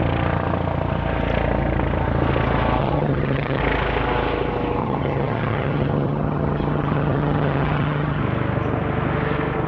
Soundscapes > Other
A recording of an Helicopter circling above when I was at an RSPB site.